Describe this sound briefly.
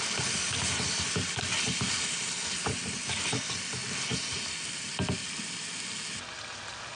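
Chicken pieces and chopped tomato sizzling in a hot pan as a wooden spatula stirs them, with a few sharp knocks and scrapes of the spatula against the pan. Late on the sizzle drops suddenly to a softer hiss.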